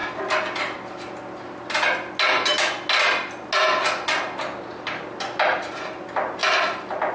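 Irregular sharp metallic clicks and clinks, about eight in all and spaced unevenly, as clamps are worked onto a metal wing rib at the spar to hold it square.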